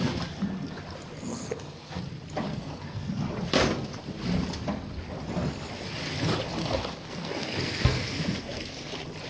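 Wind buffeting the microphone over water sloshing against a small boat's hull, with two sharp knocks about three and a half and seven and a half seconds in.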